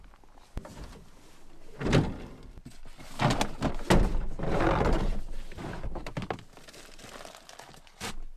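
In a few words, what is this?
handling gear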